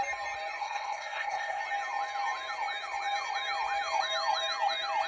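Several weather alert radios sounding their alarms together for a severe thunderstorm warning: a fast, siren-like warble sweeping up and down about three times a second over steady alert tones.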